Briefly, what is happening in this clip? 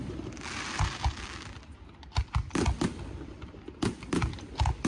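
Aerial fireworks display: shells bursting in a rapid, irregular series of sharp bangs, some much louder than others, with stretches of hissing and crackling between them.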